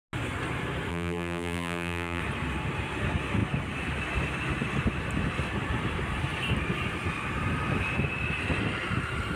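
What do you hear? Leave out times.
Road traffic heard while riding along a busy city street: a steady low rumble of engines and rushing air.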